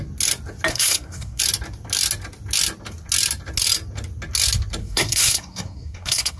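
Socket ratchet wrench clicking as it tightens the lower bolt of a new brake caliper, in a dozen or so quick strokes at about two a second. The strokes stop about a second before the end.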